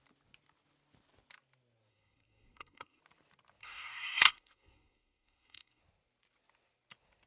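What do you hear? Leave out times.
Clicks, knocks and rattles of plastic parts being handled and fitted on the stripped base of a Hoover Junior upright vacuum cleaner.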